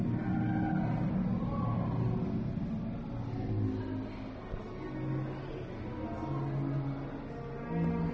Supamolli, Jessnerstraße - Vorraum Supamolli, Jessnerstraße
Berlin, Germany, 7 December 2008, 02:57